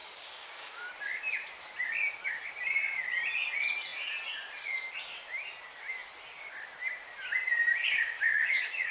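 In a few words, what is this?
bird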